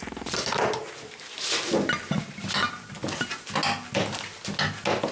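Thin steel sheet being bent and handled by gloved hands, giving irregular metallic crackles and clanks as the sheet flexes.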